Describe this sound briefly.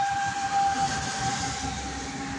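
Steam whistle of Baldwin steam locomotive No. 42 blowing one long, steady blast with steam hissing around it.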